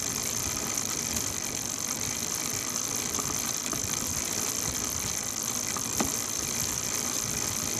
Bicycle Sound Take 1
Closeup sound of a bicycle chain.
Sanken Cos11
Wisycom MTP41 Transmitter
Wisycom MCR42 receiver
SoundDevices 633 Recorder
effect, gear, sound, pedals, Bicycle, noise, running